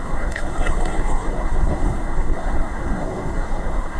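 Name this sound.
air rifle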